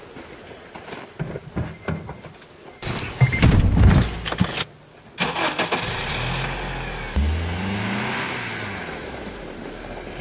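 Footsteps crunching in snow, then a couple of loud knocks like a car door shutting. After a short pause, a Honda Element's four-cylinder engine starts and revs up and down, then runs steadily as the car pulls away.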